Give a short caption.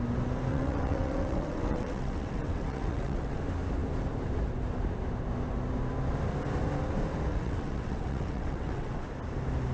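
Motorcycle engine running under way.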